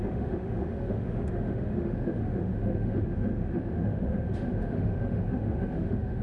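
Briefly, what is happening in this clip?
Tatra T6A5 tram running along street track, heard from inside: a steady rumble of wheels on the rails with a hum of several steady tones.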